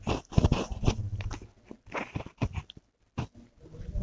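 A hand kneading and pressing a thick, cooled sweet dough against the bottom of a steel kadhai. It makes irregular soft squishes, scrapes and clicks, with a short pause a little after three seconds.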